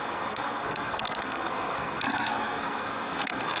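Steady background hiss with a dozen or so short, sharp ticks scattered irregularly through it, a few coming in quick little clusters.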